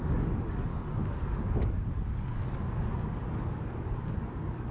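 Road traffic on a city street: a steady rumble of cars going by.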